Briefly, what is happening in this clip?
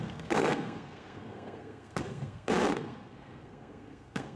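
Aerial firework shells bursting overhead.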